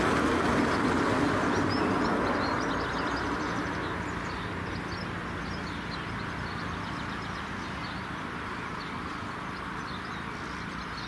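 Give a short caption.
An estate car drives over the railway crossing and past.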